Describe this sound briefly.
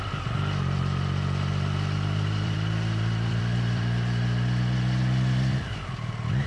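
Stock Triumph Street Triple 765R inline-three engine and exhaust at low speed, the revs rising and falling several times as it pulls away and rolls off.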